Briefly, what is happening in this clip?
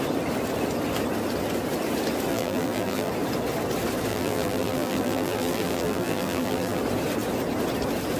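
Steady rain falling: a dense, even hiss of many drops that neither swells nor fades.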